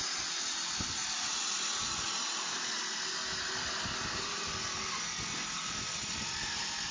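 High-speed automatic wood spindle turning lathe spinning and cutting a wooden chair spindle, giving a steady high hiss and whine.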